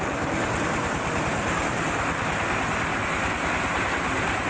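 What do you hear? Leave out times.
Engine-driven rice milling machine running steadily while milling rice: an even engine beat under a constant hiss.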